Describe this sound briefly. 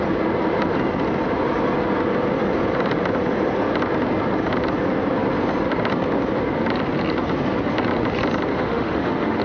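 KiHa 31 diesel railcar running along the line, heard from inside the passenger cabin: a steady mix of engine and wheels on the rails.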